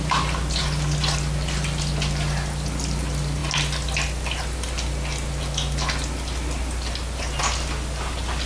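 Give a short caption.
Spatula stirring a thick, wet squash casserole mixture in a pot: irregular soft wet smacks and clicks. A steady low hum runs underneath.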